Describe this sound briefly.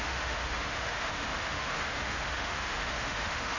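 Heavy rain falling steadily, an even, unbroken hiss of many drops.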